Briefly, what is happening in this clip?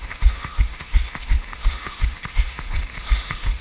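A runner's stride heard through a body-worn GoPro.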